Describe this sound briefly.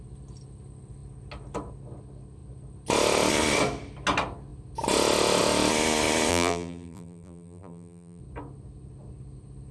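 Pneumatic air hammer with a flat punch hammering at a seized, rusted top link pivot pin on a Ford 660 tractor's rear end, trying to drive it out.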